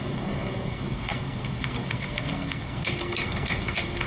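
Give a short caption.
Typing on a RedScarf 68 mechanical keyboard whose Cherry MX Blue switches have J-clip spacers that remove the click, leaving a tactile bump. A few scattered keypresses come first.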